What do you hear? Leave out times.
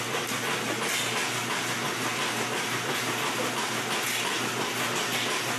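Home treadmill running, its motor humming steadily and its belt clattering in an even, repeating rhythm, with small scattered clicks.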